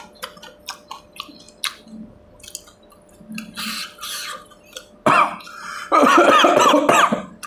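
A man chewing crisp pani puri stuffed with green chillies, with soft crunchy clicks, then a hissing breath and loud coughing in bursts over the last few seconds, his reaction to the chilli heat.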